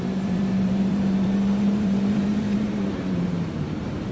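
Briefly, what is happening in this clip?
Steady engine drone of a sci-fi truck that rides on glowing energy wheels.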